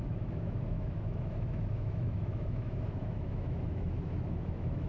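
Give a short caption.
Inside the cabin of a Volvo XC40 D3 at motorway speed: a steady low drone of its 2.0-litre four-cylinder turbodiesel mixed with tyre and wind noise. It grows a little louder as the car accelerates from about 135 to 155 km/h.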